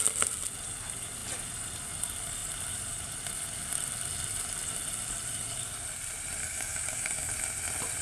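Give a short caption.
Garlic shrimp sizzling and steaming in a covered pan with a little oil and water.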